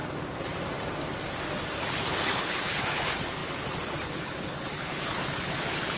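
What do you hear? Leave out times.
Tractor engine running in shallow surf.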